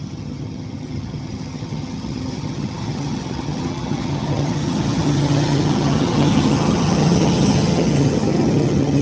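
Locomotive-hauled SNCF passenger train running through the station at speed without stopping. Its rumble builds steadily as it comes in and is loudest about six and a half to seven and a half seconds in, with a low hum as the locomotive passes, then the coaches roll by on the rails.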